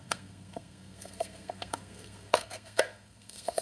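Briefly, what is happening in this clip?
Irregular sharp clicks and clinks of small metal parts being handled and fitted by hand on a Ford 2N front-mount distributor, as its cap and fittings are worked into place.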